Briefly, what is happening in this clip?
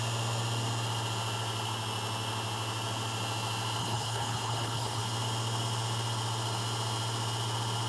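Small bench lathe running at a steady speed, a constant motor hum with an even hiss over it, as a model-diesel piston spinning in its chuck is polished down to size with 800-grit wet abrasive paper.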